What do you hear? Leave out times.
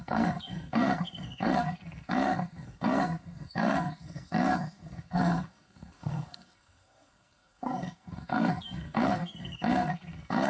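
A big cat's rasping call.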